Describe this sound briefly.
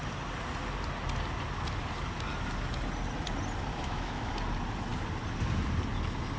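Street ambience on foot.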